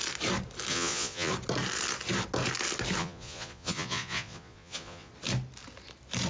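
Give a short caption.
White cloud slime being squeezed, kneaded and pulled apart by hand, giving a dense crinkling, tearing crackle.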